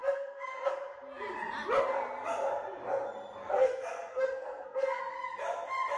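Dog barking steadily in a kennel, about two barks a second.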